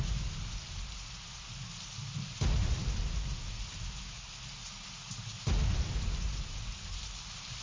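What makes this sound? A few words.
thunderstorm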